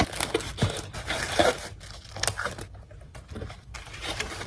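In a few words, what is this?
paper rustling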